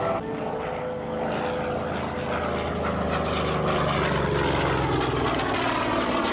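F4U Corsair's radial engine and propeller running steadily as the fighter flies by, the engine note falling in pitch in the second half as it passes.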